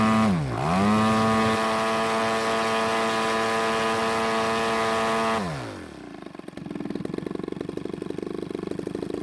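DLE 55 single-cylinder two-stroke petrol model aircraft engine, turning a wooden propeller on a test stand after an overhaul. It is held at high throttle, with a short dip and recovery about half a second in. About five and a half seconds in it is throttled back and settles to a steady idle.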